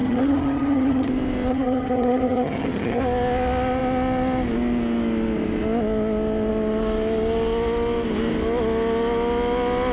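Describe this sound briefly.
Honda CBR600RR inline-four engine heard onboard at riding speed, its pitch rising and falling with the throttle through the bends.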